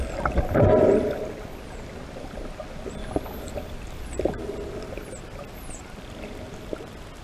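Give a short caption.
Dolphins whistling underwater: many short, high whistles that rise and fall, over a steady wash of water.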